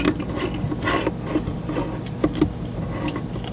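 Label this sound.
cable wires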